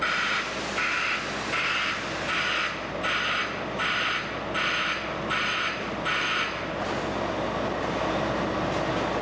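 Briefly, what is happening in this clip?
Volvo truck's diesel engine idling.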